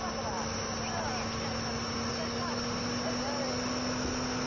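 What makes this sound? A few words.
car horn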